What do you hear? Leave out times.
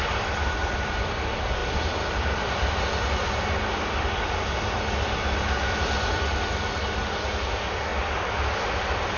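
Claas Lexion 8700 combine harvester running steadily at work, threshing rice and unloading grain through its auger. It makes a constant low rumble with a steady high whine over it.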